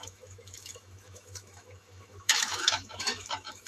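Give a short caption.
A spatula stirring watery rajma curry in a metal kadhai, scraping and knocking against the pan.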